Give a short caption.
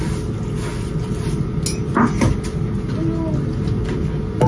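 Dishes and cutlery clinking.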